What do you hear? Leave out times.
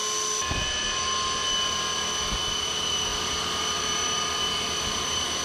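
Rebel Max CNC vertical mill running a program.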